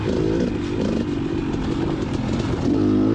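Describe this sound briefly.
KTM XC 300 two-stroke dirt bike engine under way, its revs rising and falling constantly as the throttle is worked.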